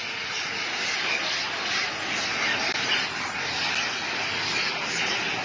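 A large troop of long-tailed macaques screeching and chattering all at once, blending into a dense, continuous din with no single call standing out.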